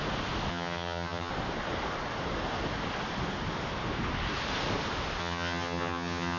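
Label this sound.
ocean waves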